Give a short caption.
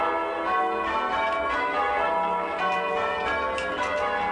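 A 16 cwt ring of six church bells, tenor in E, rung full-circle by hand in rounds and call changes: an even, continuous sequence of bell strikes with their tones ringing on under each other. The tenor is heinously oddstruck, so its strokes fall unevenly.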